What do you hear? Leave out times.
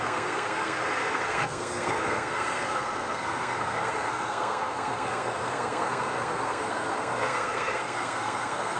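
Flex-shaft drain-cleaning machine running, its motor spinning a flexible shaft inside a corrugated sheath fed down a clogged urinal drain pipe to clear the blockage.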